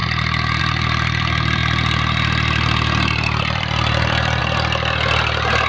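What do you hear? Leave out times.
Farm tractor's diesel engine running steadily under load while pulling a seed drill.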